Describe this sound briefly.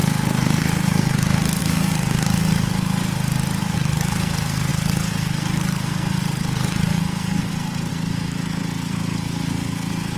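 Sears ST 16 garden tractor's engine running steadily under load while plowing garden soil.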